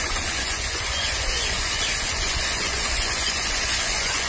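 Artesian well water forced up under its own pressure, spraying out in a fan from under a cap held over the pipe mouth: a steady hiss of spray.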